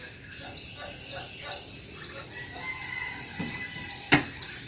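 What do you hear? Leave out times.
A cuckoo known locally as the sirit uncuing or kedasih calling.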